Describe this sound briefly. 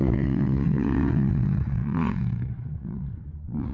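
Dirt bike engine heard from a distance, revving up and down as the bike rides the track.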